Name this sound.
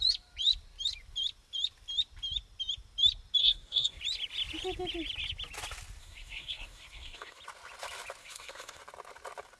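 duckling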